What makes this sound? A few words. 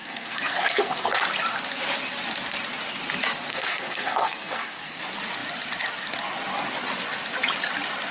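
water splashing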